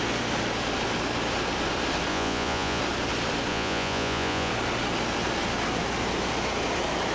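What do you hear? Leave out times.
Steady drone of a Douglas C-47's radial piston engines heard from inside the aircraft in flight.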